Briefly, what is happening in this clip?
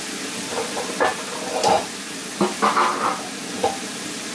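Sliced green chilies sizzling steadily in oil in a large wok, with a few short metal clinks and scrapes of kitchen utensils scattered across it.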